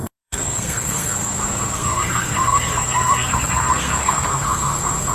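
A flock of birds calling: a rapid chatter of short chirping notes that starts about one and a half seconds in, over a steady high insect whine.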